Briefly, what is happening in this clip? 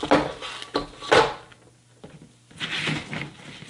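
Hose and fittings being handled and set on a catch can: scattered rustles, clicks and light knocks.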